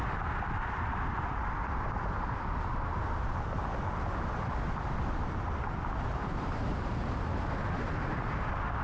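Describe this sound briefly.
Steady road noise of a car driving: tyre hiss over a low rumble, swelling a little now and then.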